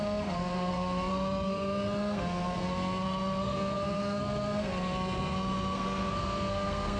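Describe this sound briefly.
A 125cc KZ shifter kart's single-cylinder two-stroke engine at full throttle, heard onboard.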